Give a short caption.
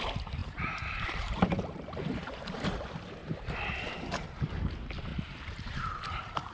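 Water splashing and lapping at a kayak's side as a hooked red drum is brought alongside and landed, with wind buffeting the microphone.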